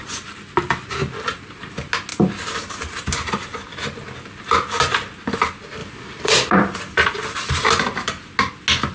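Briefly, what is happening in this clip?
Flat-head screwdriver prying around the plastic outer shroud of a Dyson V7 cyclone assembly, with irregular sharp plastic clicks and scrapes as the retaining clips are worked loose.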